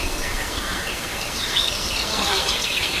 Pakalniai, Lithuania, at the lake